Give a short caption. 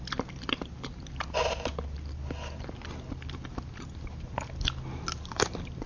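Close-miked eating sounds: a mouth chewing and slurping cheesy noodles, with many short wet, sticky mouth clicks.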